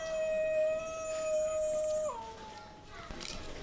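A jackal howling: one long call held at a steady pitch, dropping lower a little over two seconds in and fading out soon after.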